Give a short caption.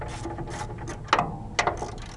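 Hand ratchet wrench clicking in runs of quick strokes with short pauses, turning the bolts that hold the tractor seat's mounting plate.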